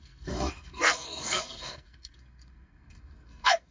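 Bulldog barking for food: a short run of barks about half a second in and one more just before the end.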